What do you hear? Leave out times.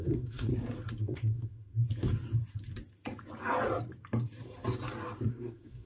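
Wooden spoon stirring chunks of boiled potato through a thick creamy gravy in a stainless steel pot: irregular wet squelches and knocks of the spoon against the pot.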